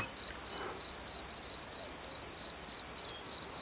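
Crickets chirping steadily in a fast, even pulse, faint and high-pitched.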